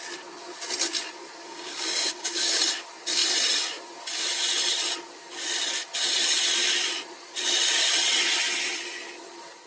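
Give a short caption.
Light clicks and knocks of a magnolia blank being handled and fitted into a lathe chuck.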